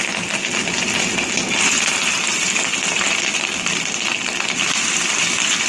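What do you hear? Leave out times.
Fish roe fritters deep-frying in a pan of hot oil, sizzling with a dense crackle of small pops.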